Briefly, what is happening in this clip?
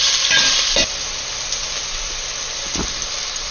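Sliced red onions sizzling in hot oil in a granite-coated pot as they fry toward brown.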